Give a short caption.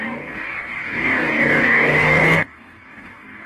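Off-road competition 4x4s accelerating hard along a dirt track. Their engines rev higher and grow louder as each one approaches and passes. The sound is a string of short passes, each cut off abruptly.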